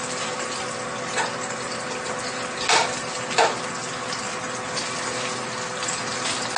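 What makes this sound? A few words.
kitchen tongs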